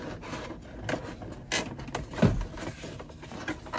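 Rubbing and scraping as a new cardboard glove box is worked into a truck's dashboard opening, a tight fit. There is one sharp knock about halfway through.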